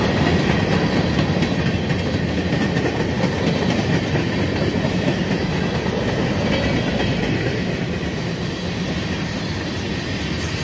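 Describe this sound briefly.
Freight train cars (tank cars and covered hoppers) rolling past close by, wheels rumbling steadily on the rails.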